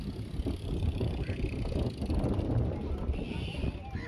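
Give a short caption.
Wind buffeting the phone's microphone while riding a bicycle: an uneven low rumble, with faint voices mixed in.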